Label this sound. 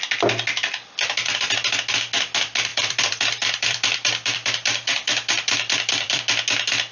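computer keyboard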